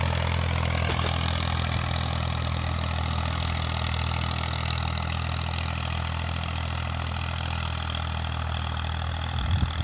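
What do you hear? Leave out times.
Massey Ferguson 240 tractor's three-cylinder Perkins diesel engine running steadily while pulling an 18-disc harrow through the soil. It grows steadily fainter as the tractor moves away.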